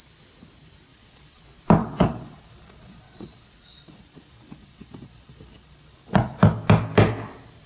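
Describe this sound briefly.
Wooden mallet knocking end-grain pallet-wood blocks down into a wooden frame.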